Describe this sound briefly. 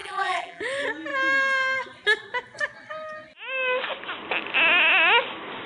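A boy laughing hard in short repeated bursts.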